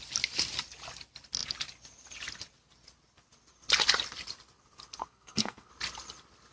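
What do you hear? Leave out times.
Irregular splashing and sloshing of shallow muddy water as hands grope through it for fish, in short bursts of differing strength with quieter gaps between.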